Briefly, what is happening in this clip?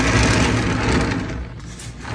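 A wooden board being turned by hand, scraping and rubbing across the mat beneath it in three long strokes with a few small knocks.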